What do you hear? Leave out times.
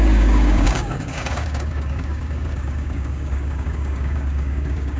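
Heavy diesel vehicle engine revving hard under load, its pitch wavering.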